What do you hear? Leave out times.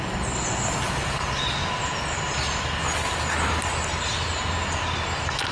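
Steady low hum of distant road traffic.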